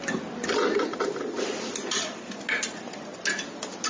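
Hand tools and loose engine parts clinking and knocking irregularly against a stripped two-cylinder diesel engine block, in a string of sharp metallic clanks.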